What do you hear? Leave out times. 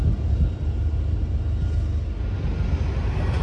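Bilevel passenger rail coaches rolling past on steel rails, a steady low rumble of wheels on track.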